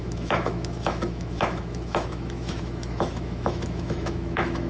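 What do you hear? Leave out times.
Chef's knife chopping thin fried egg on a wooden cutting board.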